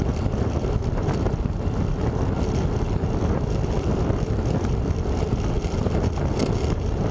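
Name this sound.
wind noise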